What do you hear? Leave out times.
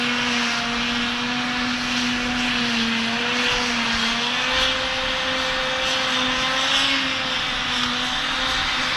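Claas Jaguar 940 self-propelled forage harvester running under load while chopping grass: a loud engine drone that wavers in pitch as the load changes, over a steady rush of crop going through the machine.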